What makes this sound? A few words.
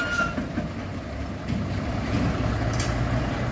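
truck engine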